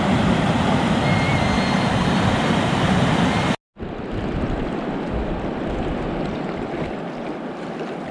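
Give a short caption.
Moving river water rushing and lapping close to a raft, with wind buffeting the microphone at times.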